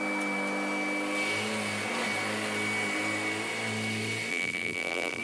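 Kirby G10 Sentria upright vacuum, fitted with a 2011 Sentria motor, running on carpet. It gives a steady motor hum with a thin high whine over it, and its pitch shifts slightly now and then.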